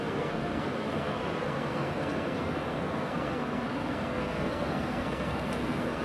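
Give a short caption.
Diesel engines of a tracked excavator and a dump truck running on a construction site, over steady city traffic noise.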